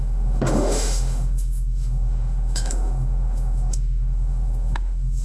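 Metal spoon knocking and clinking against a glass mixing bowl while stirring and scooping a chopped egg mixture, with one louder knock about half a second in and scattered light clinks after. A low steady hum runs underneath.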